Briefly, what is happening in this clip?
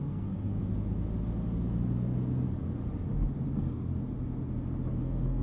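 Car engine and road noise heard from inside the moving car's cabin, a steady low drone.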